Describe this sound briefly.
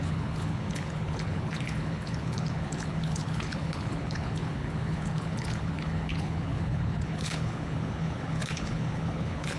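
Dishing up a rice bowl over a steady low hum.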